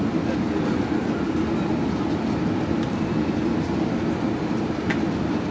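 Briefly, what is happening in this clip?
Airbus A380 passenger cabin noise in flight: a steady low drone of engines and airflow that holds at one level.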